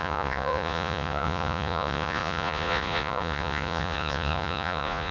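A flock of geese and ducks on open water, calling steadily: many overlapping honks and quacks, with a quick run of short calls about four seconds in. A low steady rumble runs underneath.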